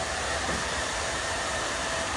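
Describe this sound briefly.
Handheld hair dryer running steadily, a constant rush of air, as a hairpiece topper is blow-dried on a mannequin head.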